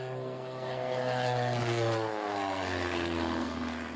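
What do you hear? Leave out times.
Pitts S-1S aerobatic biplane's piston engine and propeller making two flypasts: the engine note swells.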